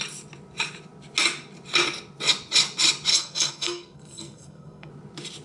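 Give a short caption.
Airgun barrel shroud being slid back over an FX barrel and fitted: scraping and rubbing of the tubes against each other, a couple of sharp clicks.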